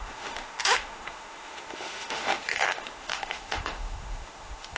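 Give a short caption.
Plastic zip ties being pulled tight through the tarp's grommets on the shelter frame: a handful of short zipping rasps and clicks.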